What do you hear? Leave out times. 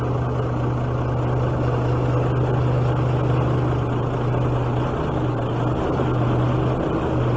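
Military wrecker truck's engine running steadily while its crane is worked, with a strong low hum.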